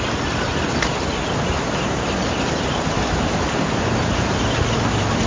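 Outdoor insect chirping: faint, rapidly repeated high chirps over a steady hiss, with a single faint click about a second in.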